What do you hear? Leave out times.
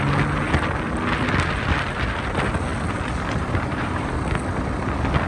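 Wind rushing over the microphone of a motorcycle riding along at road speed.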